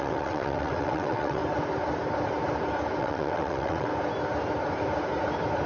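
British Rail Class 47 diesel locomotive idling steadily, its Sulzer 12-cylinder engine giving an even hum with a constant tone.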